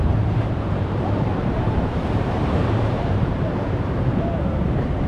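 River rapids: whitewater rushing steadily around the boat, with wind buffeting the microphone.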